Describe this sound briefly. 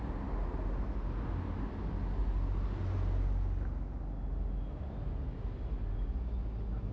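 Outdoor street ambience of road traffic: a steady low rumble and hum.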